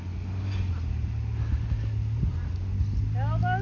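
Horse trotting on sand arena footing, its hoofbeats faint soft thuds under a steady low hum.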